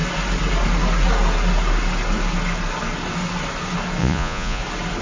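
Tap water running steadily, rinsing a fish as it is cleaned.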